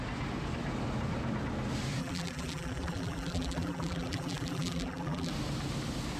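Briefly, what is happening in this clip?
A truck engine running steadily.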